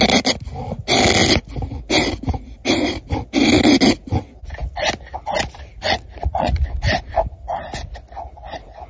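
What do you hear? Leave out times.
Knives cutting a dry turned wooden bowl by hand.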